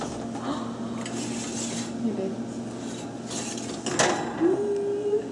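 Metal kitchenware and bakeware being handled, with light clinks and one sharp clank about four seconds in.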